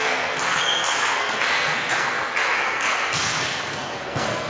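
Volleyball being played in a sports hall: repeated taps and thuds of the ball and players over a steady, echoing din, with one sharp knock about four and a half seconds in, the loudest.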